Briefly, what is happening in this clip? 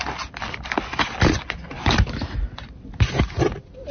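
Cardboard backing of a trading-card blister pack being torn open by hand, a run of short, irregular rips and crackles.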